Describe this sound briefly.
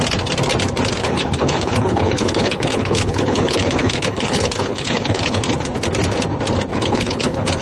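Large hailstones pelting a van's roof and cracked windscreen, a loud, dense, continuous clatter of impacts heard from inside the cab.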